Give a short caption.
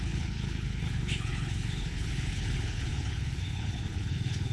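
Tuk-tuk ride through city traffic: the tuk-tuk's engine and road noise make a steady rumble, with other motorbikes passing.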